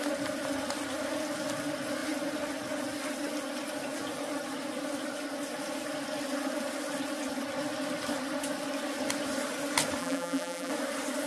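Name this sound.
bees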